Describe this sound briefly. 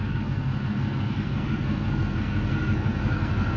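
GMC Sierra's Duramax 6.6 L V8 turbodiesel running as the pickup drives slowly up toward the listener: a steady low rumble that grows louder as it comes closer.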